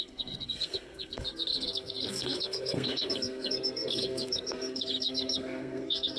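Chicks peeping faintly in runs of short, high chirps, several a second, with short pauses between runs. Two light clicks, about a second and a half and about four and a half seconds in.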